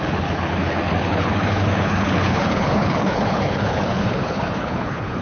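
A motor vehicle driving past on the road, its engine hum and tyre noise swelling over the first few seconds and then fading.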